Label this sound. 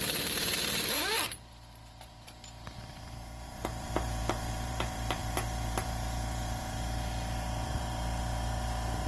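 impact wrench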